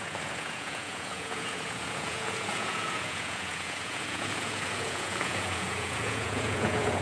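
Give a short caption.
Steady rain with muddy rainwater runoff flowing along a roadside channel.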